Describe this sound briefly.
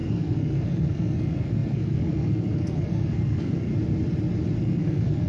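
Steady low rumble of jet engines and rushing air heard inside an airliner's cabin in flight.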